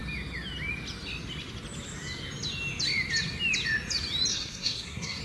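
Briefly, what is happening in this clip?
Many small birds chirping and twittering in quick, overlapping calls, over a faint low hum.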